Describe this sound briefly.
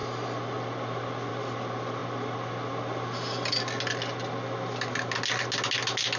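Steady low hum of a running electric motor or fan.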